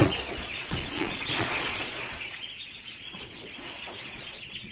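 A brood of young Khaki Campbell ducklings peeping, with a rustle of straw dropped onto them right at the start. The peeping is busiest in the first couple of seconds, then thins out and goes quieter.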